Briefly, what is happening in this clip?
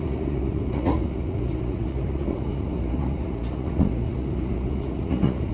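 Passenger train running, heard from on board.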